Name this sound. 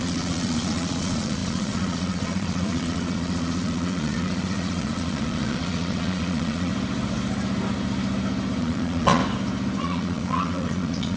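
frying oil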